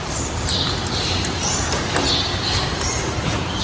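Footsteps on old wooden floorboards, a walking rhythm of about two steps a second, over a low steady rumble.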